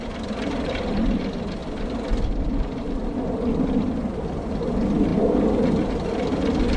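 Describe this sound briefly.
Class 121 'Bubble Car' first-generation diesel railcar's underfloor diesel engines idling with a rough, uneven hum.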